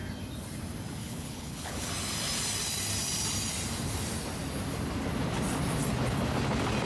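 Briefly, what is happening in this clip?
Double-stack intermodal freight train's container-laden well cars rolling past close by, a continuous rumble and rattle of wheels on rail.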